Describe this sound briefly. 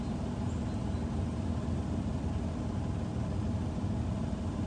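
Wind buffeting the microphone outdoors: a steady low rumble.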